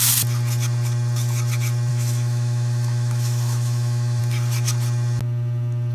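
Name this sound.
frying food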